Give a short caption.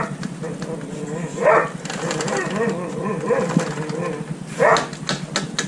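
Drive chain and rear wheel of a Honda sport motorcycle turned by hand on the stand: bursts of chain running over the sprockets, a run of rapid ticking, and many short sharp clicks and knocks. The chain is worn unevenly, with play in some links and not in others.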